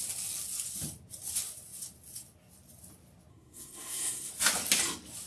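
Plastic deco mesh and raffia rustling and crinkling as a wreath on its wreath board is turned over, in two spells with a short quiet gap between them. A sharp knock near the end.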